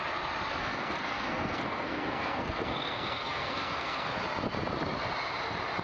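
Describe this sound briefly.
A McDonnell Douglas MD-10-10 freighter's three General Electric CF6 turbofans on final approach, passing low overhead: a steady jet roar with a high fan whine that bends in pitch as the aircraft goes by.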